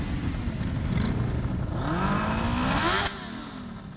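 Several motorcycle engines running in a line-up. About halfway through, one is revved, its pitch rising for about a second and a half before cutting off sharply. After that an engine note falls and then rises again near the end.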